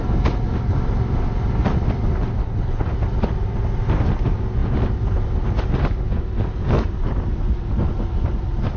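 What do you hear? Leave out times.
Wind rumbling steadily on a rear-mounted action camera's microphone while riding, over the Honda Africa Twin's parallel-twin engine running at a steady cruise, with scattered small clicks.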